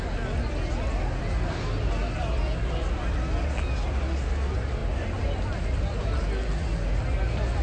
Brno Reservoir, Czech Republic | Brněnská přehrada, Brno-Kníničky, Česko - ”Ignis Brunensis“ Fireworks Competition
Festive event at Brno reservoir. Fireworks (shortened, provided by the Theatrum Pyroboli) and walk (with people) through an amusement park (by the reservoir).
Binaural recording, listen through decent headphones.
Soundman OKM Studio II microphones, Soundman A3 preamp. HRTF corrected, dynamic is lowered using multiband tool.
Jihomoravský kraj, Jihovýchod, Česko, 2 July